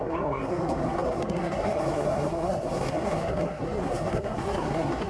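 Cabin running noise of a 2013 Hino Blue Ribbon II (QPG-KV234N3) diesel city bus under way: a steady engine and drivetrain hum with two held tones, over road and tyre noise.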